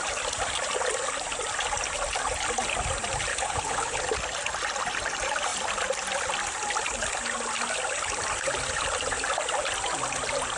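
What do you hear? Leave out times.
A shallow stream trickling and flowing steadily, an even rush of water.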